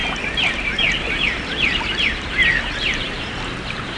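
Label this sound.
bird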